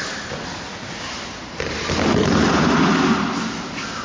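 An aikidoka being thrown and landing in a breakfall on foam mats: a few quick knocks, then a loud thud and slap about two seconds in, fading out over a second or so.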